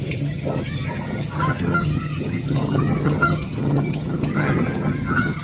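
A flock of Canada geese honking, with many short calls overlapping one another.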